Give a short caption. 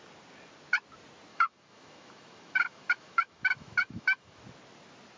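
Wild tom turkey calling.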